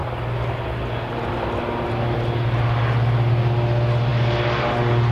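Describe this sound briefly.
de Havilland Canada DHC-6-400 Twin Otter on amphibious floats flying a low pass, its two PT6A turboprops and propellers droning.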